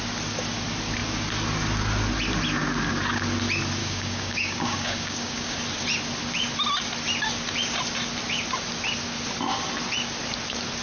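Kitten sucking at a nursing bottle's nipple: small irregular wet smacking clicks, over a steady low hum. A low rumble swells and fades about one and a half seconds in.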